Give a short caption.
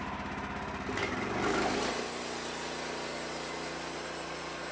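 Wood-Mizer LX-series portable bandsaw mill running steadily, its engine under load as the band blade saws a pine log into boards.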